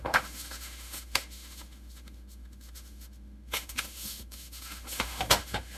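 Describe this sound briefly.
A sheet of paper being handled and folded along a freshly scored line on a plastic scoring board: scattered short rustles and scrapes.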